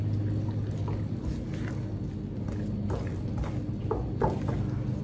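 A spoon stirring thick banana muffin batter in a glass mixing bowl, with a cluster of soft scrapes and clicks against the bowl about three and a half to four and a half seconds in, over a steady low hum.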